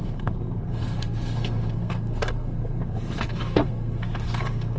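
Steady low hum of a parked car's running engine, heard inside the cabin, with scattered light clicks and rustles of a plastic tray and paper food bags being handled.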